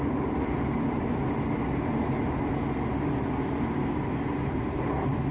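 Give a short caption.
Cabin sound of a Class 360 electric multiple unit running at speed: a steady rolling rumble of wheels on rail.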